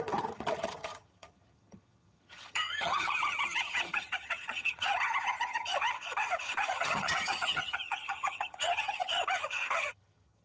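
Stainless steel basins being struck and knocked against each other: a quick, dense run of short ringing clinks whose pitch wobbles, starting about three seconds in and stopping abruptly near the end.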